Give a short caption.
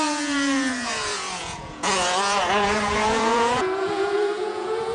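Single-seater race car engine revving hard at high pitch.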